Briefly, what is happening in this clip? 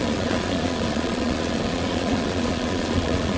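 Squid frying in a pan, sizzling under a steady mechanical hum.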